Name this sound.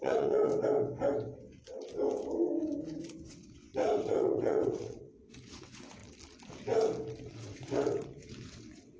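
dog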